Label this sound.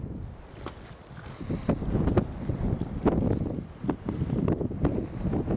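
wind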